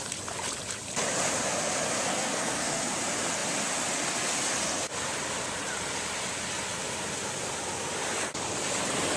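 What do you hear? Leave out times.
Atlantic surf washing in over the shallows at the water's edge.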